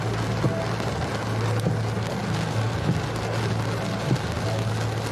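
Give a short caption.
Heavy rain drumming on a car's roof and windscreen, heard from inside the cabin.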